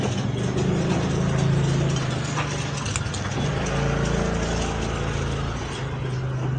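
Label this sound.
motor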